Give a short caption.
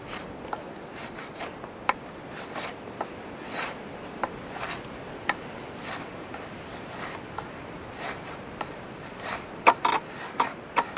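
Large bushcraft knife shaving thin curls off a dry wooden stick to make fire-starting shavings.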